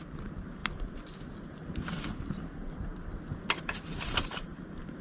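Campfire wood burning and crackling, with irregular sharp pops about half a second in and a few more in the middle, over a low steady background noise.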